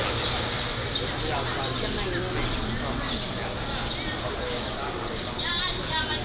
Walking in the market, Traffic sound, The sound of birds, Helicopter flying through